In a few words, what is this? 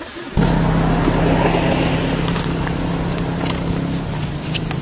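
engine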